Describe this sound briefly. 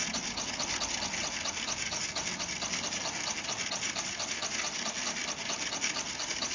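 Small toy vertical steam engine with a copper boiler and a brass cylinder running steadily, with a fast, even chuffing rattle and a hiss.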